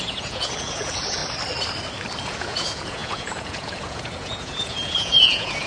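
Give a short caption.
Nature ambience.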